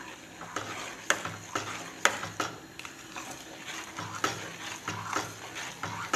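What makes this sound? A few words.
stirring spoon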